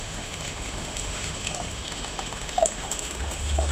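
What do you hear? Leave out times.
Boiled beer wort trickling faintly from an electric urn's plastic tap through a stainless mesh strainer into a plastic bucket, with small drips and splashes.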